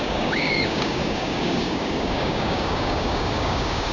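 Ocean surf breaking and washing up the sand, with wind buffeting the microphone. A short high chirp sounds about half a second in.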